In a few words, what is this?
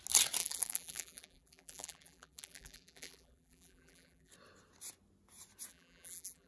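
foil wrapper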